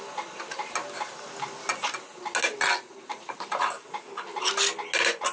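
Metal spoon scraping and clinking against the inside of a pressure cooker as fried onions are scooped out, in scattered light taps, with a small cluster a little before the middle and another near the end.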